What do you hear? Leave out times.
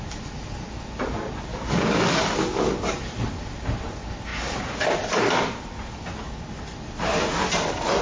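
Plastic panels and packing of an office multifunction copier being handled: about five short bursts of rustling and scraping.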